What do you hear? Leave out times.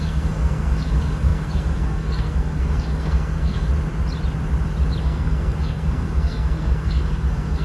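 CSX mixed freight train standing or barely moving, giving a steady low rumble.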